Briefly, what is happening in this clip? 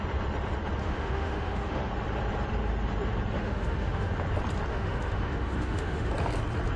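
Steady low rumble of a truck engine.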